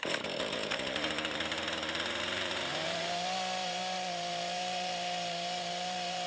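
Husqvarna two-stroke chainsaw catching on a pull of the starter cord, warm with the choke off, and running unevenly at first. About two and a half seconds in it is revved to a steady high pitch as the chain cuts into a log.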